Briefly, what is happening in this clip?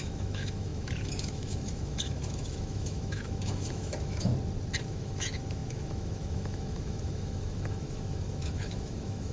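Steady low hum of a small electric fan, with scattered short, high ticks and scratches from pineapple green-cheeked conure chicks moving about in wood shavings inside a plastic tub.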